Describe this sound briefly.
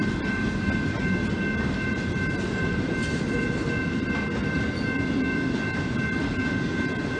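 Container freight train's wagons rolling past: a steady low rumble of wheels on rail, with a steady high whine running over it.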